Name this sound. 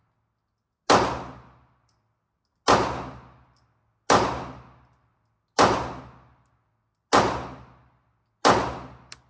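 pistol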